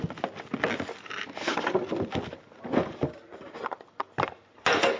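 Cardboard trading-card boxes handled on a table: a run of knocks, taps and scrapes as a box lid is lifted off, the loudest knock about five seconds in.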